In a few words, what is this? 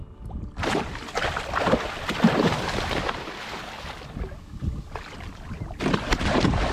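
water splash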